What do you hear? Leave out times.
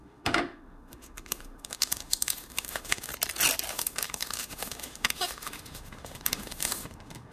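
Crinkly plastic-foil wrapping of a Pokémon card booster pack being torn open and crumpled by hand.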